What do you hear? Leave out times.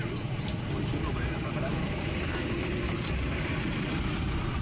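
A knife cutting through pieces of rohu fish.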